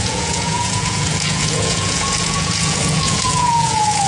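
Potatoes sizzling and crackling in oil in a frying pan. Behind it, outside traffic noise: a thin wailing tone that slowly dips, rises and dips again, siren-like.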